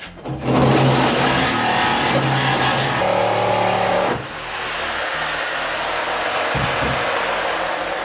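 Electric saw cutting through a car's sheet-steel roof pillar: a loud, harsh cutting noise that starts about half a second in, dips briefly about halfway, then carries on with a faint high whine slowly falling in pitch, and dies away near the end as the saw stops.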